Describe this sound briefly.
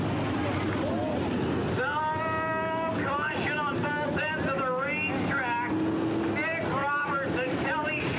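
Several dirt modified race cars' V8 engines running around the oval, their pitch rising and falling again and again.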